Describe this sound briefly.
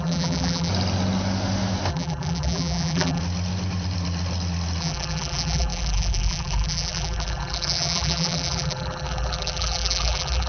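1961 Bantam T-350 cable excavator running steadily while digging, its engine note shifting a few times as the hoe bucket digs, lifts and swings back. A high whine comes and goes a few times over the engine.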